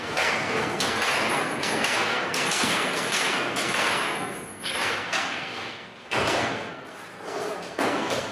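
Vertical panel saw cutting a sheet of OSB: a steady rushing noise with a thin high whine for about six seconds, then two heavy knocks a little under two seconds apart.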